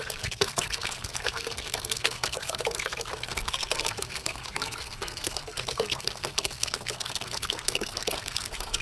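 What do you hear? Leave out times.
Shallow rocky stream trickling and splashing over stones: a steady babble made of many small splashes.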